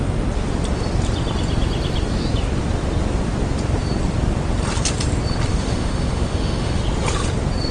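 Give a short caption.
Woodland birds calling.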